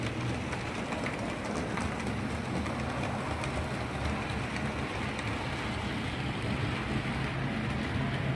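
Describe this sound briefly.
Model railway trains running on the layout: a steady rumble and low hum from the locomotive motor and wheels on the track, with faint clicks scattered through it.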